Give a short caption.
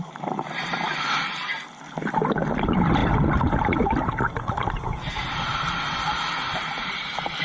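Scuba diver breathing through a regulator.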